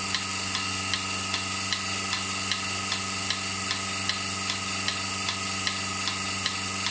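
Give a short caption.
Cow milking machine running: the pulsator ticks regularly over the steady hum of the vacuum pump.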